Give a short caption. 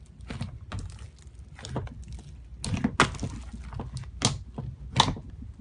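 A hand squeezing and pressing a big batch of fluffy white slime full of small foam beads: crackling and crunching throughout.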